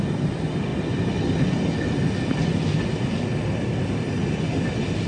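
A rake of passenger coaches rolling past on the rails: a steady running noise of wheels on track, heaviest in the low end.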